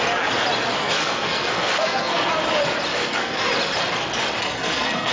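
Steady city background noise with indistinct voices and scattered light knocks and clatter.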